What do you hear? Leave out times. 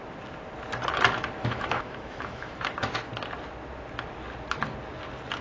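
Masking tape being peeled off the back of fused Hama beads.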